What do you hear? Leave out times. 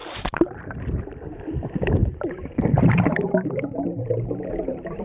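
Water sloshing at the surface.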